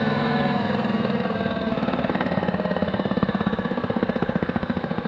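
Modified Miele W1 toy washing machine's small electric motor and drum winding down from a spin. The whine falls steadily in pitch while a rhythmic pulsing grows stronger, and the sound fades near the end.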